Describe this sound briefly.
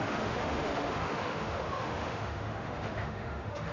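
Atlantic surf breaking and washing up a beach, a steady hiss of water that swells and eases, with wind buffeting the microphone.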